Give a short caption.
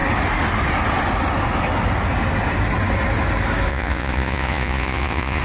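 Outdoor traffic noise: a vehicle passing.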